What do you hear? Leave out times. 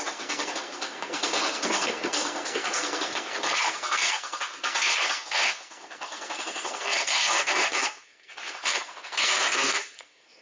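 A handheld cordless power driver running in short, repeated bursts as it drives the door hinge bolts, with a grating, rasping sound and brief pauses between the runs.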